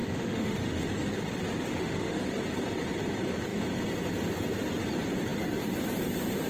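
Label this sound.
freight train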